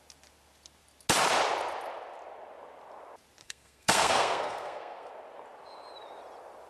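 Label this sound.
pistol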